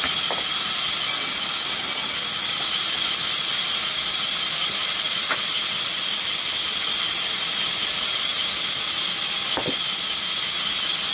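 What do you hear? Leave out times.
Sawmill saw running through wood: a steady high-pitched squeal over a hiss, with a few faint clicks scattered through it.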